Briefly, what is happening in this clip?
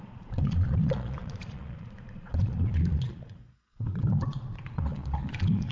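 Underwater sound picked up by a sinking camera in its housing.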